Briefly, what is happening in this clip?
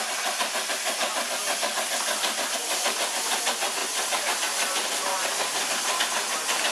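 Narrow-gauge steam tank locomotive Superior running past, with a fast, even rhythm of chuffs and the rattle of its coaches.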